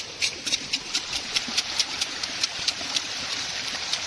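A machete blade chopping quickly at a bamboo shoot, hacking off its husk in sharp strikes at about four or five a second, over a steady stream of running water.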